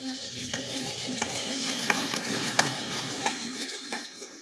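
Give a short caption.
Bicycle ridden on its back wheel passing close by on asphalt: faint tyre hiss and a low hum that swell and fade as it goes past.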